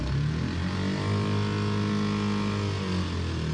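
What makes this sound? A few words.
outboard motor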